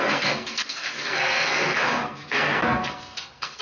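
Square steel tubing knocking and clanking against the workbench as it is handled: a few sharp knocks, a longer scrape of metal sliding across the bench in the middle, then more knocks.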